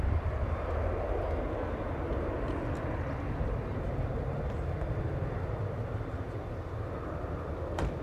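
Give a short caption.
Jet airliner's twin turbofan engines at takeoff power as the plane rolls down the runway and climbs away: a steady, heavy rumble that eases slightly as it recedes.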